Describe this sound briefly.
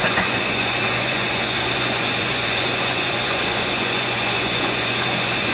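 Water gushing steadily from a hose into a plankton filter net standing in a tub of water, as rotifers are filtered out, over a steady low motor hum.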